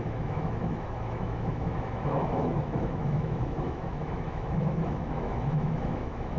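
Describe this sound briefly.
Abukuma Express AB900 series electric train running, heard from inside the car: a steady rumble of wheels on rail with irregular rail-joint clacks.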